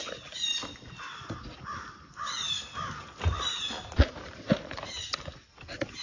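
Harsh bird calls repeated throughout, with a few sharp knocks on wood from raccoons feeding on a log feeder, the sharpest a little after three and a half seconds in.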